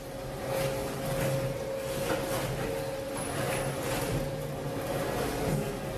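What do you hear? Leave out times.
Inclined cleated conveyor running and carrying shredded scrap up into a dump trailer. It makes a steady machine hum with a constant whine, over an uneven clatter of pieces tumbling along the belt and dropping off the top.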